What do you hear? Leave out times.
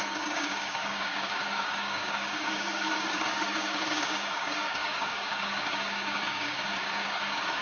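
Electric-motor wood lathe running steadily, with a steady hum, while a hand-held turning tool scrapes and cuts a spinning wooden spindle, giving a continuous hissing scrape over the motor.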